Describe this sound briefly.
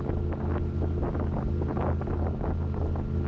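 Tour boat's engine droning at a steady speed while under way, with water rushing in the wake and wind buffeting the microphone.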